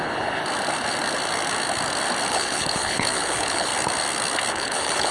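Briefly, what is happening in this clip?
River water running steadily over a shallow, rippling stretch, an even rushing hiss.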